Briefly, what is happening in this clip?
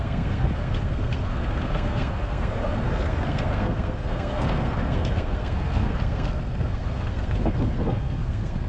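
Mercedes-Benz car driving slowly over a rough dirt and gravel track: a steady low rumble of engine, tyres and wind on the microphone, with scattered knocks and clicks from stones under the tyres.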